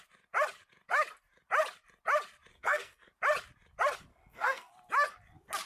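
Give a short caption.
A large dog barking hard at a helper with a bite sleeve in protection training.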